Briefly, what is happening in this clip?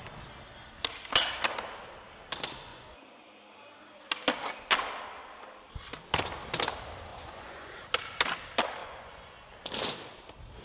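Skateboard on a concrete floor: urethane wheels rolling, with repeated sharp cracks of the board popping and landing on its wheels.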